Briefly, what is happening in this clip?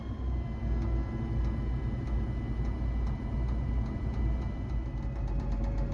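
Liebherr LTM 1250-5.1 mobile crane running under load as it holds and moves a suspended personnel basket.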